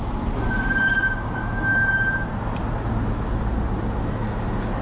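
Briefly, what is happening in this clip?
Steady rush of wind and road noise from a moving e-bike ride.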